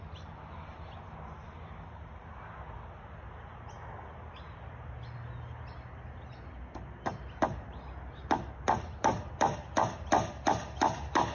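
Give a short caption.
Hammer driving nails into a treated-pine roof beam.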